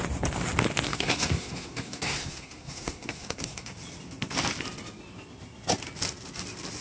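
Footsteps crunching and scuffing over dry leaves and debris, an irregular run of crackles and rustles.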